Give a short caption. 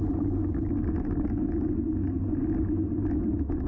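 Steady loud rumble of a Vitus Sentier 27 VRS hardtail mountain bike riding fast over rough dirt singletrack, heard through a handlebar-mounted action camera: tyre roar and vibration shaking the camera mount, with frequent small rattles and knocks from roots and loose rocks.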